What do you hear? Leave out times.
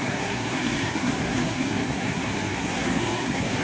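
Ocean surf breaking and washing up a sandy beach: a steady rushing roar of waves that swells and eases gently.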